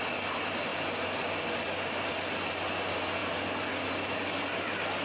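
Mercedes-Benz intercity bus's diesel engine running steadily as the bus creeps slowly through a tight mountain bend, with truck engines behind it.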